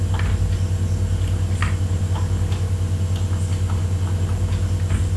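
Computer mouse clicking at an irregular pace, a few soft clicks a second, over a steady low hum.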